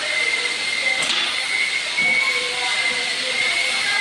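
Steady hissing background noise with a thin, high, constant whine running through it, and a sharp click about a second in.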